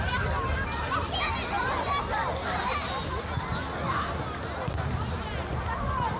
Cichowo - at the beach of Cichowo lake
(binaural) sounds from around the beach and patches of grass at the Cichowo lake.
2 August 2014, 16:51